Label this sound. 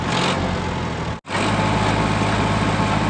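tractor engine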